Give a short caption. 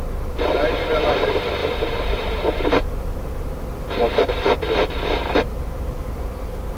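A voice from the car radio in three short stretches, over the low steady hum of the car idling, heard inside the cabin.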